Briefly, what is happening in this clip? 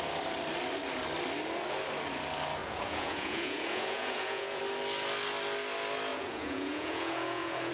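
Demolition derby truck engines revving hard. Their pitch climbs and drops as they accelerate and back off.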